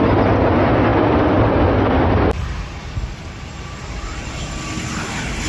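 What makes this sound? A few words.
jet aircraft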